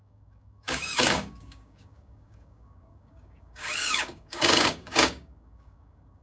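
Cordless drill run in several short trigger bursts, the motor speeding up and slowing with each: one burst about a second in, then three in quick succession around the middle.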